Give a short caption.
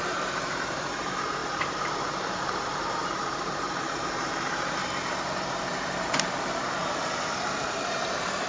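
Southwestern Trak DPM CNC milling machine's spindle motor and head running with a steady hum and whine, with a couple of light ticks.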